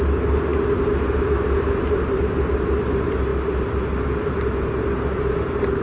Strawinskylaan, Amsterdam, Netherlands - WTC airco
Drone of airconditioning from the WTC building